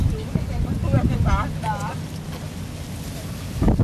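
Wind buffeting the camera microphone in a steady low rumble, with a loud gust near the end. People's voices talk in the background about a second in.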